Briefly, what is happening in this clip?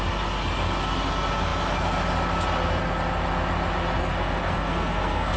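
Heavy diesel truck engine running steadily.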